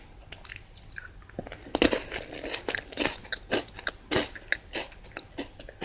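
Close-miked mouth sounds of someone biting into and chewing a Meiji Kinoko no Yama milk caramel chocolate snack: its crisp cracker stem breaks in irregular crunches, starting about two seconds in.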